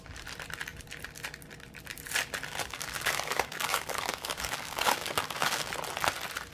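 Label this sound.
plastic bag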